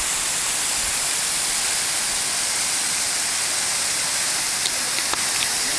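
Waterfall spraying down a cliff and splashing over rock ledges: a steady, even hiss of falling water, with two faint clicks about four and a half seconds in.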